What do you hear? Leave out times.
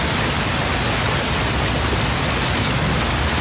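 Steady rushing noise of wind and water on the open deck of a moving boat, with a low rumble underneath.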